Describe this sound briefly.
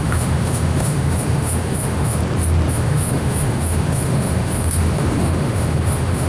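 A damp towel rubbed over a textured polymer clay leaf on paper, wiping pastel colour off its raised surface.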